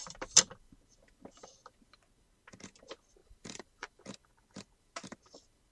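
Irregular light clicks and taps of a pencil and hands working a stack of folded paper signatures on a desk, marking the sewing-hole positions along the spine edge. One sharper click comes about half a second in.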